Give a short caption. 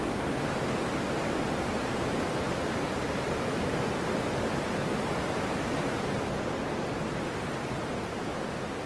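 Waterfall and rocky creek cascade rushing steadily.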